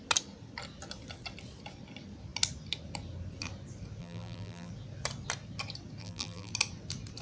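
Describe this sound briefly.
Irregular, scattered plastic clicks and taps as LEGO minifigures are set and pressed into place on a small LEGO brick vehicle by hand.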